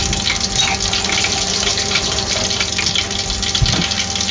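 Battered king prawns deep-frying in a saucepan of hot oil, just dropped in: a steady sizzle with fine crackling.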